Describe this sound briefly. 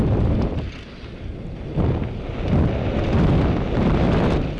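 Wind buffeting a helmet camera's microphone during a fast mountain-bike descent on a dirt trail, mixed with tyre rumble and small clicks and rattles from the bike.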